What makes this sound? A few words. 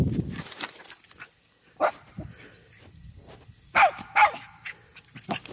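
dog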